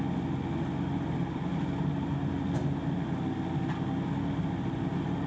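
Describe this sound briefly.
A 2008 Komatsu PC18MR-2 mini excavator's 15 hp diesel engine running steadily while the arm and bucket are worked hydraulically. A few sharp knocks sound over it, about five in all.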